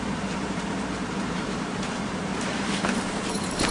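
Steady room hum and hiss from a running machine, with a few soft clicks and rustles near the end as someone moves in close to the microphone.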